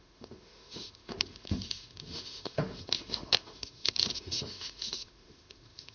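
Irregular taps, clicks and rustling close to the microphone, thickest just past the middle: footsteps and the handheld camera being moved about while walking.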